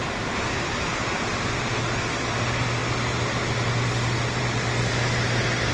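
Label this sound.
hum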